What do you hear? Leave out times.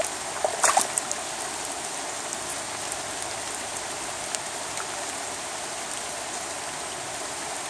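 Steady rain falling on a calm river surface and wet bank, an even hiss. Three brief spells of louder, sharper clicks and taps stand out.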